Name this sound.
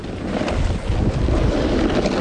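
wind noise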